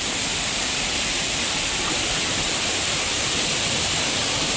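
Steady rush of falling and splashing water from water-park fountains and play features, with no break or change.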